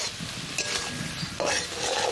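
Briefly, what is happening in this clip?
Chicken pieces going into hot oil in a steel karahi.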